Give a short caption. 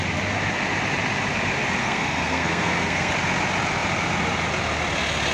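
Hino coach's diesel engine running as the bus pulls slowly away, a steady low hum under an even hiss of rain and tyres on wet pavement.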